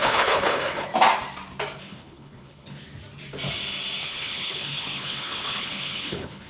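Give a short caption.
Bathroom sink faucet running.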